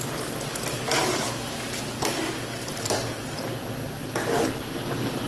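Metal ladle stirring a watery pot of mung bean soup, with several short knocks of the ladle against the aluminium pot, over a steady low hum.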